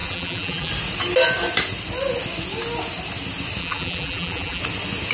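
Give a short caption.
Steady hiss of a steel pot of milky bottle gourd godshe simmering on the stove while a spoon stirs in cashews and raisins.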